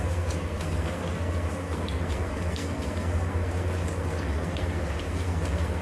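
A litter of four-week-old Aussiedoodle puppies lapping and smacking at soaked, mashed puppy food in a shared bowl: many small irregular wet clicks, over a steady low hum.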